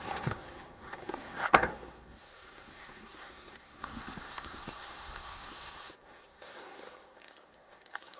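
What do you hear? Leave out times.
Clatter and knocks of gear being handled at a portable gas flat-top griddle.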